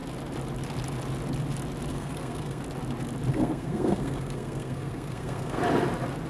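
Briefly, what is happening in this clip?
Rain falling on a car, heard from inside the cabin during a slow drive through a flooded road, over a steady low hum.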